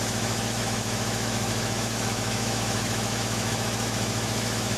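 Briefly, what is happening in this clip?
Steady machine hum from the arc-welding set during stick welding on a tractor track roller.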